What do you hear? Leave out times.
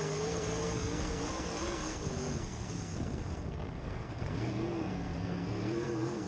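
V8 engine of an open-wheel dirt-track modified race car at racing speed, heard from inside the cockpit. The engine note climbs under throttle on the straights and drops as the driver lifts for each turn, repeating lap after lap.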